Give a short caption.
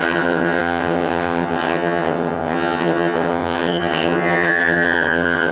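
Fireworks going off.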